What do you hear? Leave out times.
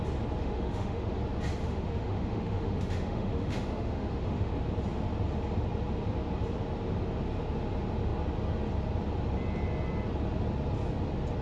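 Cabin noise inside a New Flyer Xcelsior XN40 natural-gas city bus on the move: a steady engine and road rumble with a few held tones and light rattles.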